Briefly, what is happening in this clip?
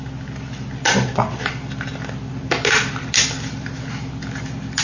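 Hard plastic shell of a USB hard-drive enclosure being handled and pressed to snap it shut: several sharp plastic clicks and knocks, spaced irregularly, over a steady low hum.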